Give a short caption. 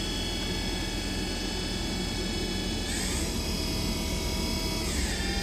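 Deckel Maho DMU 50M milling machine's spindle running with a high whine that glides up and down several times, holding a steady pitch between each change of speed.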